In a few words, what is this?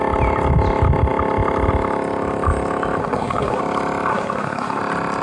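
espresso machine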